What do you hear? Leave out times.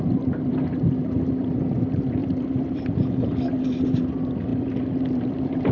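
A motorboat engine running steadily at low speed with one constant hum, over wind and water noise.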